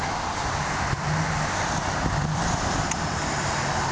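Steady car engine and traffic noise, a low rumble with short rises in engine pitch here and there.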